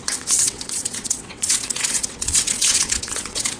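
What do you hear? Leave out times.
Wrapper of an Aero chocolate bar crinkling as it is opened by hand.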